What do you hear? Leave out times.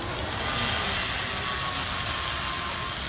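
Electric die grinder with a small abrasive wheel grinding the inside of a cast iron engine block bore, a steady high whine over the grit noise.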